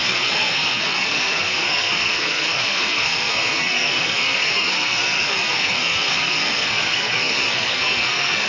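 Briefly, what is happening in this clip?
Loud, steady in-flight cockpit noise of a Sonerai I single-seat homebuilt aircraft, engine and airflow blended into an even, unchanging hiss.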